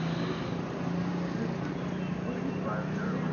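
A steady low hum under even background noise, with faint distant voices in the second half.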